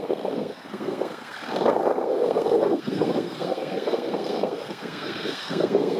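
Wind buffeting the microphone: a rushing noise that swells and drops in irregular gusts.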